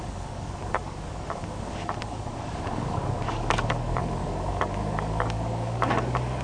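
A low, steady engine hum that grows a little louder about two and a half seconds in, with a dozen light clicks and taps scattered over a faint hiss.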